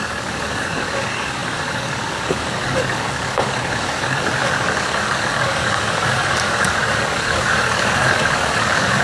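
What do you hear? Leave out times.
Four-wheel-drive engines running at low speed on a rocky dirt track.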